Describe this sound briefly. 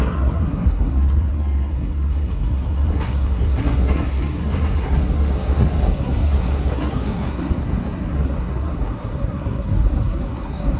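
Limited express electric train running past, a steady low rumble of wheels on rails.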